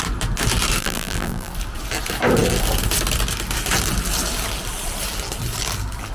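Handling noise from gloved hands pressing down plastic-covered polycarbonate panes: light clicks and rustles, with one sharp knock about two and a half seconds in.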